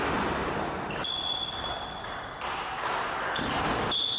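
Table tennis rally: the ball clicking back and forth off the bats and table, with a few short high squeaks of shoes on the court floor over a steady background noise of the hall.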